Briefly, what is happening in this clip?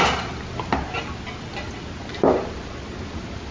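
Light taps and clicks of kitchen utensils against a glass baking dish holding egg mixture.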